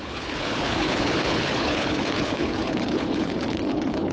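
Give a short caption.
Fireworks crackling.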